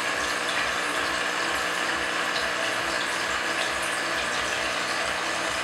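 Aquarium filter running: steady water trickle and pump noise, with a low throb repeating a few times a second.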